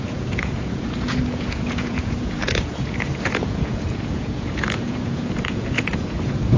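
Stray kittens eating at a dish, chewing and crunching their food in irregular, faint crunches.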